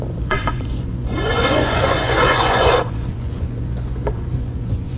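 A soft-top fabric's stitched-in P-strip sliding through an aluminum extrusion channel: a sharp click about half a second in, then a rubbing scrape lasting about a second and a half.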